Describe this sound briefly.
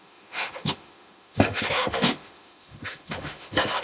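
Chef's knife slicing sausages on a wooden cutting board: irregular knocks as the blade hits the board, some in quick runs, with the rub of the blade through the meat.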